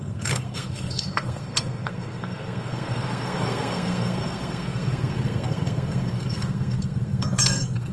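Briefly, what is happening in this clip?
Scattered metal clicks and taps of a T-handle socket wrench working the last bolt loose on a Suzuki Nex scooter's CVT cover.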